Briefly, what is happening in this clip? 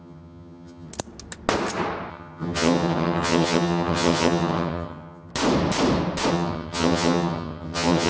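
Faxon AR-15 rifle firing in semi-automatic, each shot echoing in an indoor range. A couple of single shots.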